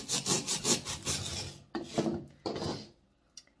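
Kitchen knife sawing through a block of green floral foam: a quick run of scraping strokes for about two seconds, then a couple of shorter ones before it stops about three seconds in.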